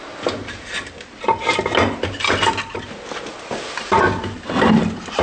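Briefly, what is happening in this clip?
Split firewood logs being stacked by hand into a wood stove's firebox: an irregular run of hollow wooden knocks and clatters as logs are set down against each other and on the stove's metal.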